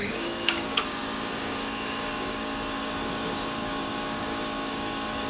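An electric motor starts, spinning up quickly in pitch, then runs with a steady hum; two light clicks come about half a second in.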